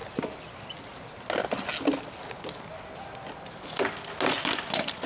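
Rattan swords striking shields and armour in SCA armoured sword-and-shield sparring: scattered sharp cracks and knocks, then a quick flurry of about four loud blows about three and a half seconds in.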